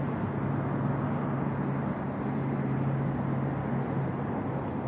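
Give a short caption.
Road traffic noise.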